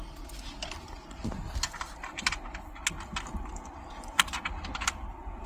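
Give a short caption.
Irregular light clicks and taps of cable plugs, loose wires and plastic being handled and pushed into the connectors on the back of an Android car stereo head unit.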